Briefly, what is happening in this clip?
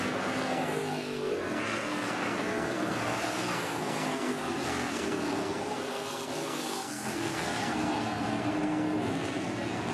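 A pack of eight-cylinder dirt-track stock cars racing, engines running hard and overlapping. Several times the engine note sweeps down as a car passes close by.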